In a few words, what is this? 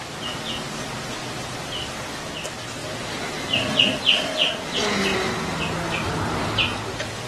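bird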